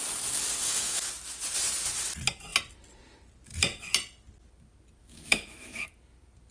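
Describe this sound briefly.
A kitchen tap running in three stretches, which start and stop abruptly.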